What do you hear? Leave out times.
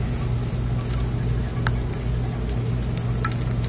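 Ice cubes clinking and knocking against a stainless steel water bowl as a Maltese puppy noses and paws at them in the water: irregular sharp clicks, a few louder knocks, with some wet sloshing. A steady low electrical hum runs underneath.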